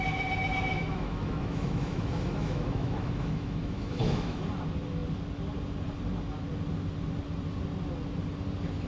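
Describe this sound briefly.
Inside a Kawasaki–CRRC Sifang C151B metro train.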